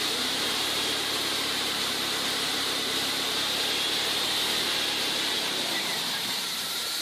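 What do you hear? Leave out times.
2001 Dodge Ram 1500's engine idling steadily under the open hood, with a steady high hiss over a low hum. The freshly replaced alternator is charging at about 14.5 volts.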